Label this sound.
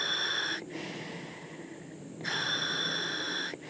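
scuba regulator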